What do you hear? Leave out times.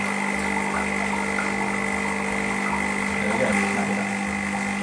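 Gaggia Classic espresso machine's vibratory pump running steadily with a buzzing hum as it pushes fresh water through to rinse out the descaler.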